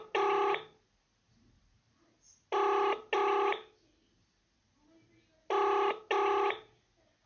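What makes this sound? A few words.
telephone ringing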